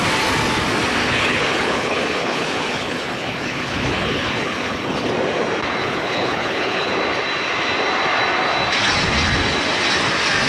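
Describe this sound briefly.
Jet aircraft engines at an airport: first a Boeing 767 freighter taxiing.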